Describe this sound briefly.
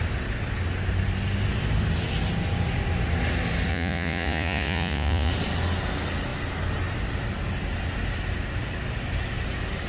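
Road traffic on a rain-wet road: tyres hissing on the wet surface over a low engine rumble, swelling and fading as several cars pass one after another.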